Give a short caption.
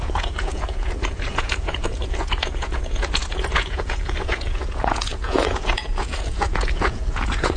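Close-miked eating sounds: chewing and biting, with dense irregular crunchy clicks and now and then chopsticks scraping or tapping in the bowl of rice, kimchi and braised meat.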